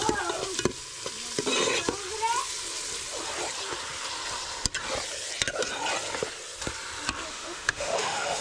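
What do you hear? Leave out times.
Food frying and sizzling in a pan while it is stirred, with irregular scraping strokes over the steady sizzle.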